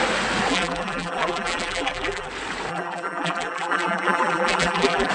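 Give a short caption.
Sea waves washing against a rocky shore, a steady wash of surf.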